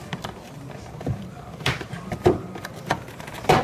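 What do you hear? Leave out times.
Cardboard 12-pack soda box knocked about and shoved by a dog trying to get at a treat inside: irregular thunks and knocks, with bursts of scraping and rustling cardboard.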